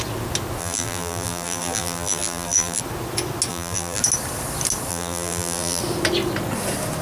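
Light metallic ticks and clicks from a spark plug wrench and spark plug as the plug is unscrewed from the cylinder head of a 48cc two-stroke bicycle engine: about a dozen short ticks, irregularly spaced.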